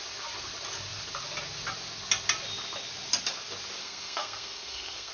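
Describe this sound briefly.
Fish curry simmering in a kadai with a steady low sizzle.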